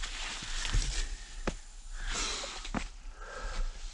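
A hiker climbing a steep rocky trail: footsteps scuffing on rock, breathing, and a few sharp knocks from the hand-held camera stick, over a low steady rumble of handling noise.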